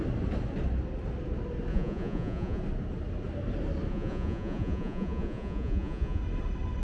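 Elevated 7 subway train rumbling past overhead: a loud, steady low rumble with faint whining tones from the wheels and rails.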